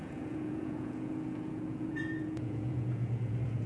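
Steady low electrical hum of supermarket refrigerated display cases, growing stronger about two and a half seconds in. A short beep sounds about two seconds in.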